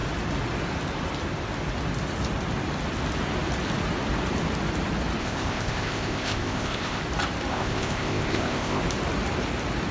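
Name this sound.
rain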